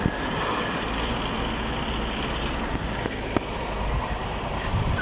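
Street traffic: cars driving by on the road, with a low rumble through most of the stretch. Near the end there are a few short, high chirps.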